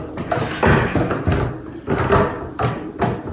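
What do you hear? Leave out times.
Irregular knocks and clunks, about a dozen, of a Rockymounts Tomahawk bike rack's arm and clamp plate being handled and worked on a wooden table as the arm is flipped over and refitted to the other side.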